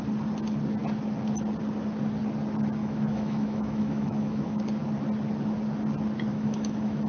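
Room tone: a steady low hum over faint hiss, with four faint clicks spread through it.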